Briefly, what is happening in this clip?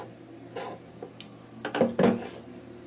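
Pressure-cooker handle parts, plastic and metal pieces, being picked up and set down on a tabletop: a few separate light clicks and taps.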